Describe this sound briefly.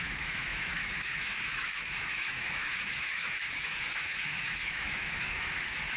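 Heavy thunderstorm rain pouring down in a steady, dense hiss.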